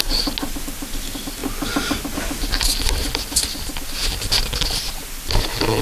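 Light, irregular clicking and scratching of hands tightening the drive-engaging knob on a Singer 413 sewing machine's handwheel, with a few sharper clicks at the start.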